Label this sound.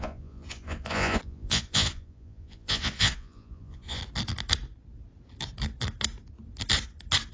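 hand file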